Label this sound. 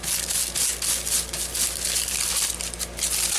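paper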